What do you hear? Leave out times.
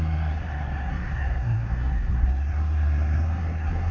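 Classic trials car's engine driving up a muddy track under load.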